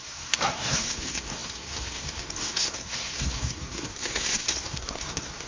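Dry twigs and dead leaves crackling and rustling irregularly as a hand pushes through a tangle of dry vine stems.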